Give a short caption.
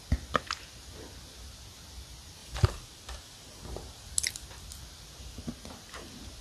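Close-miked eating of a soft s'mores cookie loaded with marshmallow: the cookie is torn apart and chewed, giving scattered sharp clicks and sticky, crumbly sounds at irregular intervals.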